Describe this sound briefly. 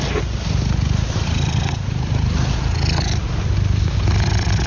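Long-haired silver tabby cat purring steadily close to the microphone while being stroked, its low rumble swelling and easing with each breath, with intermittent soft rustling over it.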